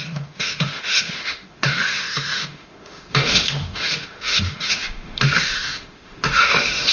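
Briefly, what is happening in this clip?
A metal spoon stirring and scraping around a stainless steel frying pan through thick hoisin-and-milk sauce. It goes in irregular strokes with clinks and a few short pauses.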